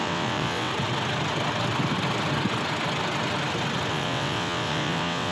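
An engine running steadily, a dense, even noise with no clear pitch.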